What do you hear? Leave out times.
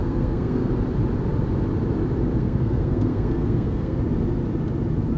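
Car road noise heard from inside the cabin while driving.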